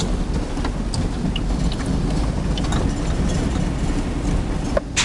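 Vehicle driving along a dirt track, heard from inside the cabin: a steady low rumble of engine and tyres, with scattered clicks and a burst of knocks and rattles about five seconds in.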